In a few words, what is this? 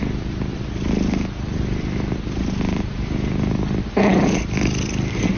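cat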